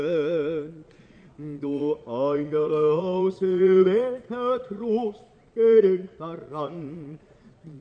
Bastei, Kurort Rathen, Deutschland - singer in the forest
Rathen, Elbe Sandstone Mountains, Saxon Switzerland (Sächsische Schweiz), in the forest below Bastei rocks. A singer in the for forest, walkers and wanderes passing by
(Sony PCM D50)
Rathen, Germany